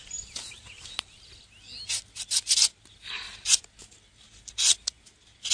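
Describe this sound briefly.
Curved sickle blade slicing into the husk of a tender palmyra (toddy palm) fruit.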